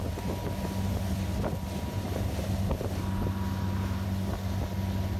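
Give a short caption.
Motorboats running at planing speed: a steady low engine drone under rushing water and wind buffeting the microphone, with a few sharp knocks.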